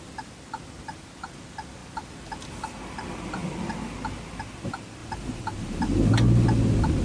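Car turn-signal relay clicking in a steady tick-tock, about three clicks a second, while the car waits at a roundabout entry. About two-thirds of the way through there is a sharp click and the engine and road noise rise as the car pulls away.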